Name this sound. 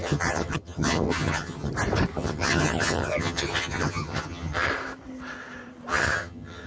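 handling noise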